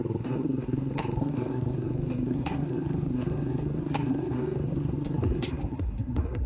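Small motorbike engine running steadily at low speed on a rough dirt track, its note wavering near the end. A few sharp clicks and rattles come through, more often in the last couple of seconds.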